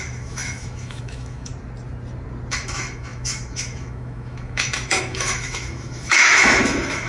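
A metal drywall corner bead being handled, with light clinks and scrapes. About six seconds in comes a louder, sudden metallic rattle and scrape that fades over about a second. A low steady hum runs underneath.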